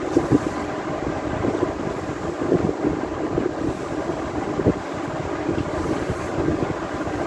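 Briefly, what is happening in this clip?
Steady background hum with a constant level throughout and no speech, with a few faint clicks.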